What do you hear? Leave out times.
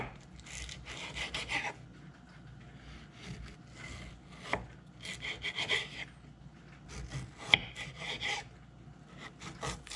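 Kitchen knife slicing a paper-wrapped stick of butter on a wooden cutting board. Each cut is a scraping rub as the blade draws through the wrapper and butter, ending in a sharp tap of the blade on the board.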